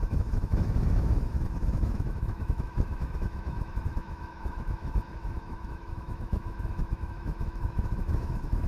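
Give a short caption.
FS ALn 668 diesel railcar running at a steady speed: a constant drone from its underfloor diesel engines, with steady whining tones over the rumble of the wheels on the track.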